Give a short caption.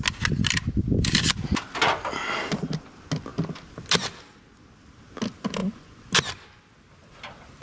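Tools clattering as they are handled in a truck's metal tool bin.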